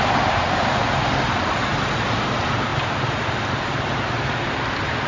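Steady outdoor background noise: an even rush with no distinct calls, knocks or other events.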